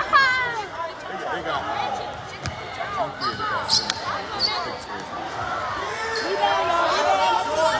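A basketball bouncing on a gym floor during a game, mixed with indistinct players' and spectators' voices echoing in a large hall, with a few sharp knocks.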